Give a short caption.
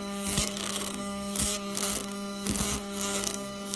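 MIG/MAG welding arc running a pass of a multipass weld on thick steel plate: a steady buzzing hum with dense crackling.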